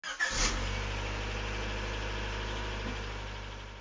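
Car engine starting with a short loud burst about half a second in, then idling steadily and fading out near the end.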